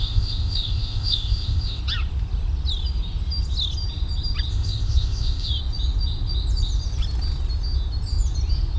Friedhof Columbiadamm, Berlin, Deutschland - cemetery, spring ambience
Friedhof Columbiadamm (ehem. Garnisonsfriedhof), cemetery, weekend morning in early spring ambience
(SD702, DPA4060)